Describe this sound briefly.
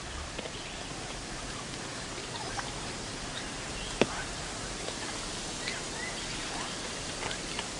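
Wild turkeys in a flock giving faint, scattered short calls over a steady outdoor hiss.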